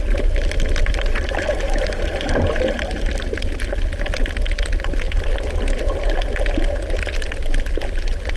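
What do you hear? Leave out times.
Underwater ambience on a coral reef, heard through a submerged camera.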